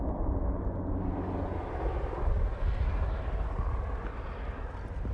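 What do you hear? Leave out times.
Ambience beside an advancing lava flow: a steady low rumble throughout.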